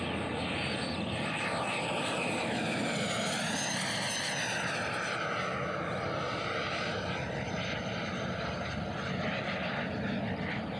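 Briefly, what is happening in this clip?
High-power electric ducted-fan RC model jet flying fast passes.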